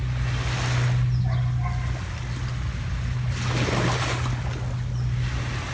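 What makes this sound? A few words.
waves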